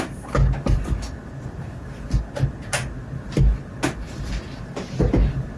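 Scattered light knocks and clicks as a Dyson Supersonic hair dryer is handled and set down on top of its red storage case. The loudest knocks come about half a second in and again past the middle, with a quick double knock near the end.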